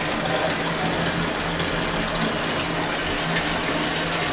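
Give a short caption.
Water running steadily into the drum of a Singer top-loading washing machine as it fills, over a steady low hum.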